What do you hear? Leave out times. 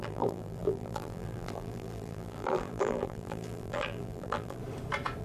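Spring covers being pushed by hand into their holes on a Michell Orbe turntable's chassis.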